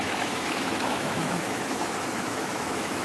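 Steady, even rushing noise with no break or change, outdoor ambience.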